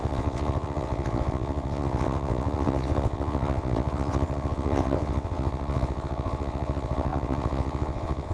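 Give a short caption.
Quad bike engine running steadily at a low, even speed as the machine is ridden over a rocky dirt trail.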